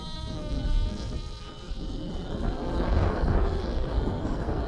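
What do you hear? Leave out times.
Turnigy 2836 brushless motor and pusher propeller of a foam flying wing whining steadily in flight.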